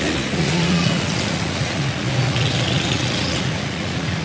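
Street traffic noise with a steady, low engine hum, typical of vehicles idling and passing on the road.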